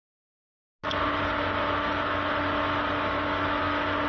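Steady electrical hum and hiss with a few held tones from running HHO electrolysis equipment, a dry cell drawing about 21 amps through a PWM controller. It starts suddenly about a second in, after silence.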